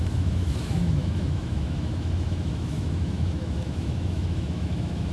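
Steady low rumble of a muddy mountain torrent in flood, rushing down a rocky channel.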